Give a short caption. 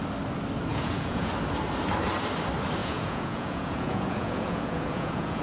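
Steady machinery noise on a car-body assembly line.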